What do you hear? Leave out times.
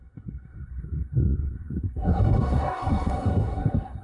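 NJ Transit train approaching and passing at speed.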